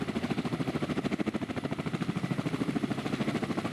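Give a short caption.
Kamov Ka-32 helicopter's twin turboshaft engines and coaxial rotors running at speed, a steady loud noise with a rapid even beat from the blades.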